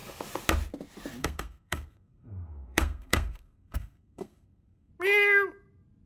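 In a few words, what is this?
food bowl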